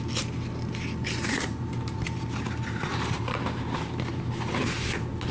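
A brown cardboard mailer is torn open by its tear strip and handled. The paperboard rustles and crackles, with irregular sharp snaps, the loudest about one and a half seconds in and again near the end.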